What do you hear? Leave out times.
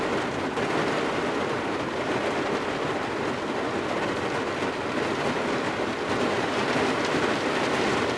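Steady rain falling on the body and windows of a Toyota 4Runner, heard from inside the vehicle's cargo area.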